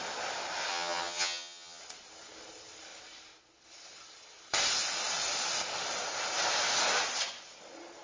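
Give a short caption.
Donmet 132A micro gas welding torch flame hissing steadily while welding a steel pipe.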